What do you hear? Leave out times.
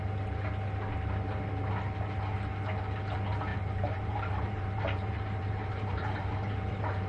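Small brewing pumps running with a steady low hum and a faint higher whine, while sparge water trickles and splashes as it circulates into the mash tun.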